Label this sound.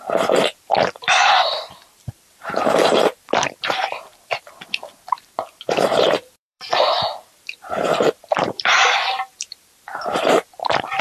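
eating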